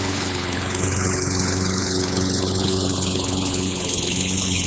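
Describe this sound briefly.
Walk-behind petrol lawn mower running at a steady speed as it is pushed past, cutting grass.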